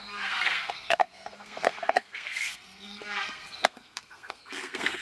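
Chickens clucking, with a few sharp clicks about a second or two in and a denser rattling noise starting near the end.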